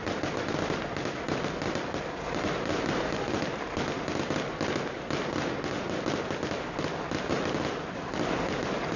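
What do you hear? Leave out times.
Fireworks display firing continuously.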